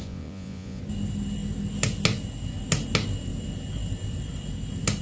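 Push buttons on a Parkside PKIK 4.3 A1 inspection camera's handset clicking as they are pressed: four quick double clicks, irregularly spaced. A faint steady high whine comes in about half a second in.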